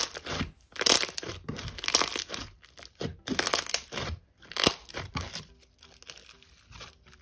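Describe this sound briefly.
Glossy slime with foam beads mixed in, squeezed and kneaded by hand: crunching and crackling as the beads pop and the slime squishes.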